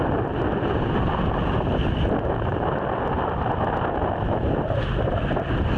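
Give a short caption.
Strong wind buffeting the microphone aboard a boat, mixed with the wash of rough, choppy sea. A dense, steady noise with no distinct splashes or knocks standing out.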